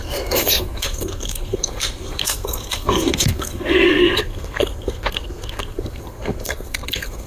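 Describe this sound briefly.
Close-miked chewing and crunching of fried chicken, heard as many short, irregular clicks and crunches.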